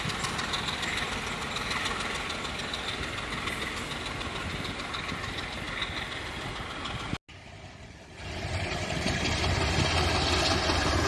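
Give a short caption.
Alco diesel-electric locomotive passing close with its engine running loud, fading into a steadier rumble of coaches rolling over the rails.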